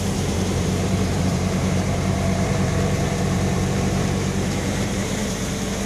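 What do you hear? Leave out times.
Multi-crop grain thresher running steadily, a loud, even machine drone with a low hum, while threshed grain pours out of its outlet chute.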